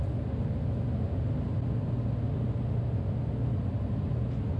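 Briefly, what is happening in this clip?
Milking parlour machinery running with a steady low hum while cows are being milked.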